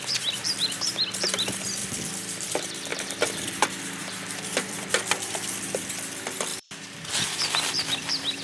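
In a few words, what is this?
water, birds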